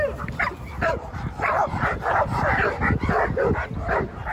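Pit bulls barking and yipping, many short barks in quick succession, some overlapping.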